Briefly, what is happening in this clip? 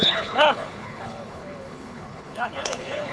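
Players shouting short calls to each other across a soccer field.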